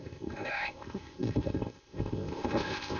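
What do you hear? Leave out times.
Wind rumbling on the microphone.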